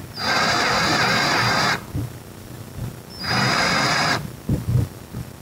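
High-speed handheld rotary tool with a cutting bit routing into wood, run in two short spells with a steady high motor whine, cutting the slot for a recessed keyhole hanger. A few soft knocks of handling follow near the end.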